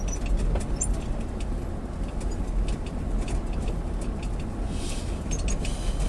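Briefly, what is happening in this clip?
Lexus GX460 driving over rough beach sand, heard from inside the cabin: a steady low rumble of engine and tyres, with frequent light rattles and clicks as the truck jolts over the uneven ground.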